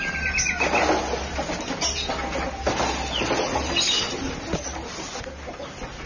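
Rain falling, a steady hiss, with a few short bird chirps over it.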